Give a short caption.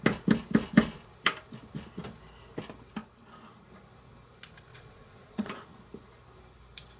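Small knife chopping a cherry tomato on a wooden cutting board.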